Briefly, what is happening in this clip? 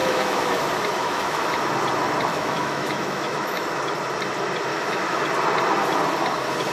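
Street traffic heard from inside a stopped car: a steady hum of traffic with motorcycle engines passing, one of them rising and falling in pitch.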